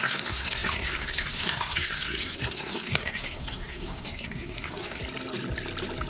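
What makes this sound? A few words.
stream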